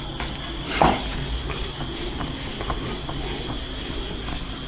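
A sharp knock about a second in, then a whiteboard duster rubbing and wiping across the board's surface.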